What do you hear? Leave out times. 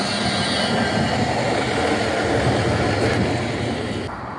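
NGT8D low-floor articulated tram running past close by.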